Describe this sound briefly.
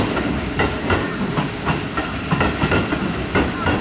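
Keihan electric commuter train running along the platform, its wheels clacking over rail joints with a continuous rumble.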